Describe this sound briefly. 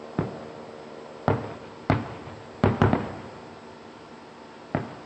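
Aerial fireworks bursting in an irregular string of sharp bangs, often several in quick succession, each trailing off in an echo.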